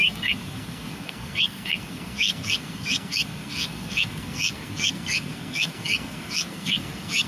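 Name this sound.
bird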